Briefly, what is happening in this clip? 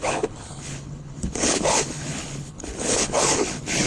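Several short bursts of rustling and scraping.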